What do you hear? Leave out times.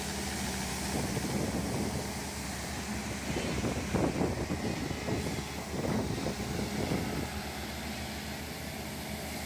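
Heavy engines running steadily with a constant low hum, over the rushing and splashing of water gushing from sand-pump outlets.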